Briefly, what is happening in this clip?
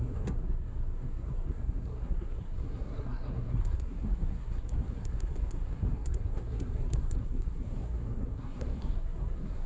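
Steady low road and engine rumble heard inside the cabin of a moving car, with faint scattered ticks.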